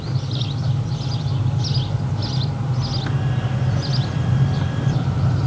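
Short high-pitched chirps from a small animal, repeated roughly every half second, over a steady low hum.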